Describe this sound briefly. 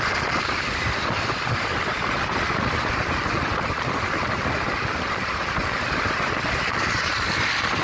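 Steady wind rush over the microphone of a moving motorbike, mixed with the running of motor scooter engines.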